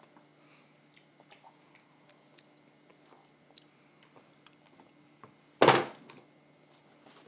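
A plastic sippy cup set down hard on a high-chair tray: one loud knock about six seconds in, among faint small clicks and taps.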